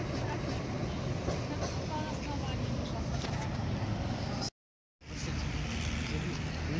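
Steady street traffic noise with voices mixed in, broken by a brief dead-silent cut about four and a half seconds in.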